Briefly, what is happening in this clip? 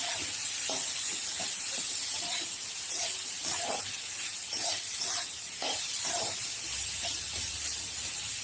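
Chopped onion, tomato and cashews frying in oil in a kadai, a steady sizzle, with a spatula scraping and tapping through them now and then as they are stirred.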